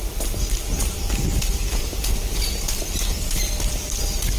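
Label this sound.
footsteps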